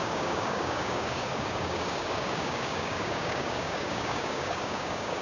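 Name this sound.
stream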